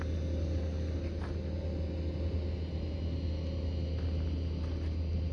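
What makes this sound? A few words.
engine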